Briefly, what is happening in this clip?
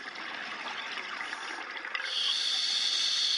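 Scuba diver breathing on an open-circuit regulator: a softer hiss of inhalation that swells between breaths.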